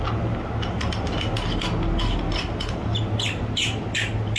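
Metal sections of a GeekVape Zeus sub-ohm vape tank being turned and screwed together by hand: a run of small clicks and thread scrapes, coming thicker and sharper in the last couple of seconds.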